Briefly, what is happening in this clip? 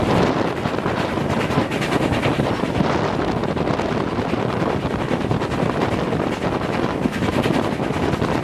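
4-8-2 steam locomotive hauling a passenger train at speed, heard from an open carriage window just behind it: a steady running noise of the engine and wheels on the rails, with wind buffeting the microphone.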